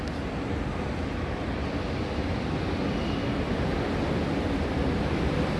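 RER A MI09 double-deck electric train pulling into the platform and running close past: a steady rumble of wheels and cars going by, growing slightly louder.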